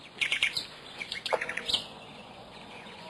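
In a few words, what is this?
bird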